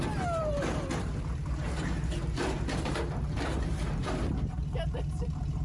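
A truck engine running steadily, with scattered sharp knocks and clanks and a few short sliding high notes over it.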